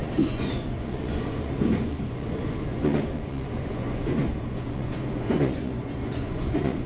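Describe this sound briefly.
JR Hokkaido H100 'DECMO' diesel-electric railcar running along the line, heard from inside the passenger area behind the cab.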